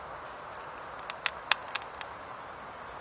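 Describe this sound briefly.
Small tin-can hobo wood stove burning under a pot, a steady soft hiss.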